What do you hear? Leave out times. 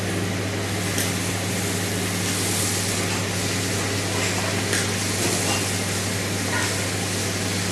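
Steady low electrical hum of kitchen equipment, with a few short crackles and clicks as cling film is stretched and rolled tightly around a beef tenderloin.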